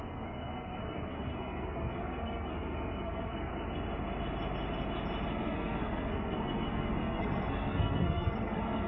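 GBRf Class 66 diesel-electric locomotive 66707 passing slowly at close range. Its EMD two-stroke V12 diesel runs steadily, growing louder as it draws near, with a couple of thumps near the end.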